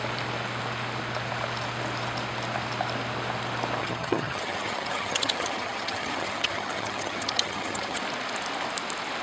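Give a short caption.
Rain and flash-flood water running shallowly across a street and sandy lot, an even hiss.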